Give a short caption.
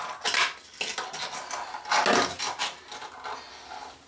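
A 29 mm Tech Deck fingerboard clacking and tapping on a stone countertop and a plastic ramp: irregular pops and landings of the little deck and wheels, with short stretches of the wheels rolling between them.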